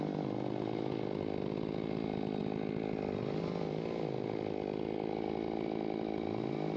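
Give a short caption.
Ported Stihl 461 chainsaw with a 28-inch bar cutting through a tamarack log at full throttle, the engine holding a steady note under load.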